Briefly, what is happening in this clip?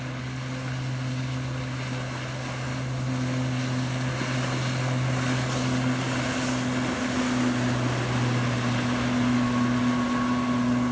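Jet ski engine running as it tows a tube, a steady low drone that shifts in pitch a few times, over rushing water and wind noise.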